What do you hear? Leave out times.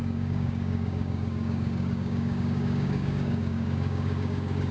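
1966 Series 1 Jaguar E-Type roadster's 4.2-litre straight-six engine idling steadily.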